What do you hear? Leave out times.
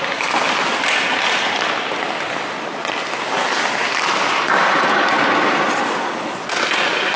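Ice hockey goalie skate blades scraping and cutting the ice, with sharp knocks, echoing around an indoor rink.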